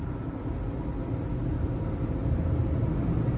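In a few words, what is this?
car wash dryer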